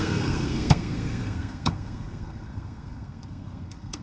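A motorcycle passing close by, its engine noise loudest at first and fading away over the first couple of seconds. Sharp metallic clanks of a steel spatula striking the iron tawa griddle come about a second in and again near two seconds, with fainter ticks near the end.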